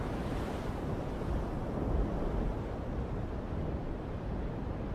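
Stormy sea with wind: waves surging in a steady, loud rushing noise.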